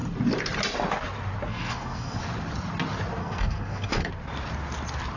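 A door's lock hardware being worked: a few sharp clicks and knocks as a deadbolt is turned and the door is opened, shut and locked with a key, over a steady low rumble.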